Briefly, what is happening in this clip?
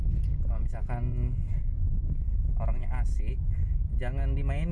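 Steady low rumble of a car heard from inside the cabin, with a man talking in short phrases over it.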